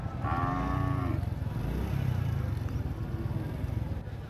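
Cattle mooing: one call about a second long, starting about half a second in. Under it runs the steady low rumble of motorcycle and rickshaw engines and market bustle.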